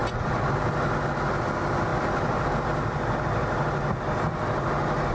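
Light aircraft's engine and propeller running steadily, heard from inside the cabin during the landing roll, mixed with airframe and rolling noise.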